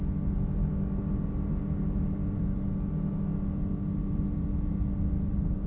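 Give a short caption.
Polaris RZR side-by-side running at a steady cruise, its engine holding an even pitch over the low rumble of tyres on a gravel road.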